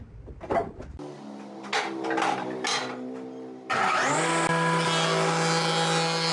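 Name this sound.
wood boards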